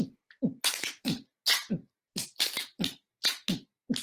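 A person beatboxing a drum beat with the mouth: short low 'boom' kicks alternating with hissing cymbal-like 'tss' sounds in a quick, steady rhythm of about five beats a second.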